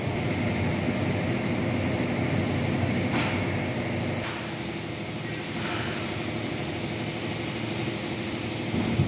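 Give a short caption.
Wood-grain heat-transfer sublimation machine for aluminium profiles running: a steady mechanical hum and whine from its motors and fans.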